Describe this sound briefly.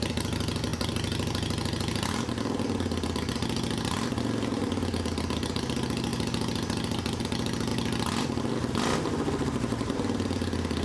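Harley-Davidson Iron 883's V-twin running through new Vance & Hines Short Shots mufflers.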